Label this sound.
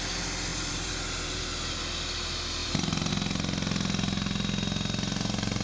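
jackhammer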